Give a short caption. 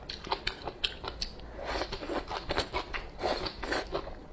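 Close-miked eating sounds: rice porridge scooped from a bowl with chopsticks and chewed along with a green vegetable, a steady run of wet mouth clicks and crackles.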